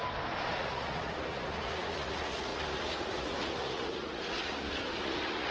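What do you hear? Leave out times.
Airbus A340-600 on final approach, its four Rolls-Royce Trent 500 turbofans giving a steady loud roar with whining tones that slowly fall in pitch.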